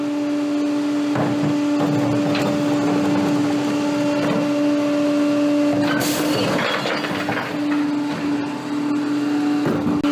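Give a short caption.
Pak-Mor rear-loading recycling truck running with a steady, loud hum from its engine and hydraulics while recyclables are tipped into the hopper, with repeated clattering knocks of carts and material in the first part.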